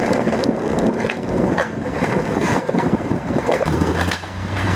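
Skateboard wheels rolling over a tiled sidewalk with a rough rumble, broken by several sharp clacks of the board, the last one near the end. A low hum joins briefly about four seconds in.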